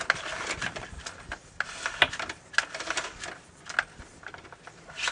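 Irregular clicking and scraping of an inspection camera's push cable being fed by hand into a drain line.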